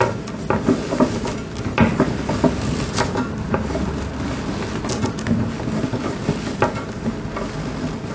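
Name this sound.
fabric handling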